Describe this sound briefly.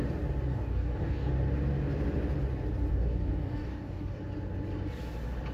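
Mercedes-Benz Citaro O530 bus's diesel engine running steadily under way, heard from inside the bus.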